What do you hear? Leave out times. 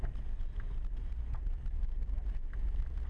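Steady low rumble of a pickup truck driving slowly on a rutted dirt road, heard from inside the cab, with a few knocks from bumps in the track.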